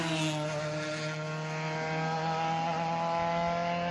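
Citroën C2 rally car's engine running hard at an almost steady pitch as it goes by, a buzzing note with no gear change.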